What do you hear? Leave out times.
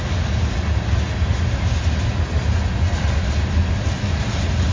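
Freight train of loaded open-top hopper cars rolling past close by.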